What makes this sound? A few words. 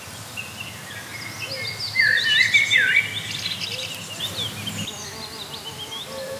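songbird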